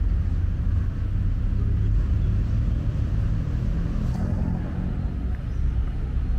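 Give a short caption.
Road traffic noise.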